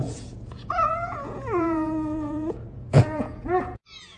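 A bull terrier puppy growls briefly, then gives a long whining howl that drops in pitch and holds for about a second, followed by a few short yips. Near the end come high, falling kitten mews.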